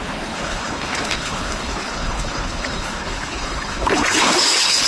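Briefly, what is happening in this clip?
Water and breeze noise while a hooked fish is played on a hard-bent lure rod.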